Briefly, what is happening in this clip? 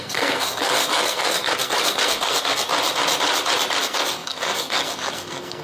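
Scattered light clicks and knocks of pickles and a plastic lid going into a clear plastic bowl.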